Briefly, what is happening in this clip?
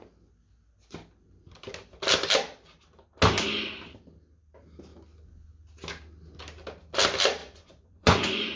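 Nerf M41-A pulse rifle blaster being reloaded after a magazine dump.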